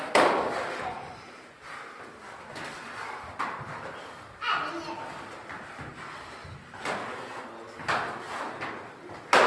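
A series of sharp thuds and slaps from knife sparring, with blows landing and feet stamping on the floor, ringing in an echoing hall. The loudest comes about half a second in, and others follow irregularly.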